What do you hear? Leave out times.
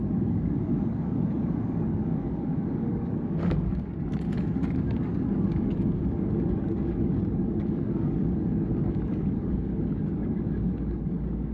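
Jet airliner's steady engine and airflow noise heard inside the cabin on final approach.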